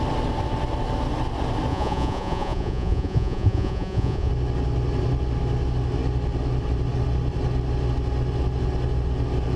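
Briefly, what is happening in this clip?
Combine harvester running steadily while unloading corn through its auger: a continuous low engine drone with a faint steady whine.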